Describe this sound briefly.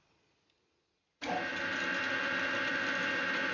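Metal lathe running steadily with a gear whine while screw-cutting a thread.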